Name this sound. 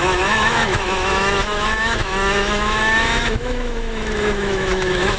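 racing kart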